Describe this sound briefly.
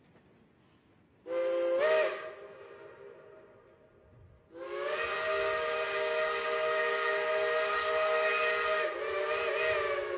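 Shay geared steam locomotive's chime whistle sounding a chord of several notes: one short blast.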